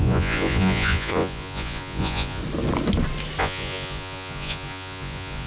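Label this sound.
bench handling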